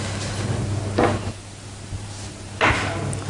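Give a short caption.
Kitchen knife slicing button mushrooms on a cutting board.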